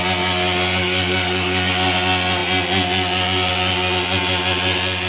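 Portable thermal fogging machine's pulse-jet engine running with a loud, steady buzz while it blows insecticide fog out of its long tube.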